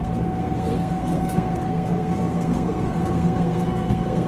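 Onboard running sound of a Taiwan Railways EMU700 electric commuter train moving slowly: a steady rumble with a constant high electric whine held throughout.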